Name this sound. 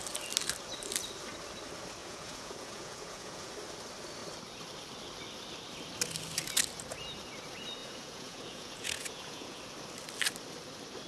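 knife cutting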